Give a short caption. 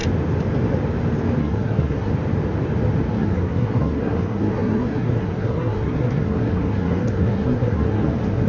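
Steady in-flight cabin drone of an Airbus A319-111, its CFM56 engines and the airflow over the fuselage heard from inside the cabin as a low, even roar with a faint hum.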